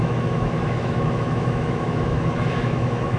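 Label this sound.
hum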